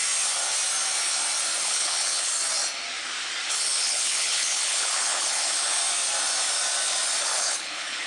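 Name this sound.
saw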